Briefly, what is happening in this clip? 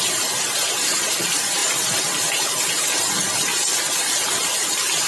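Steady rain falling on a tiled roof, an even unbroken hiss of drops.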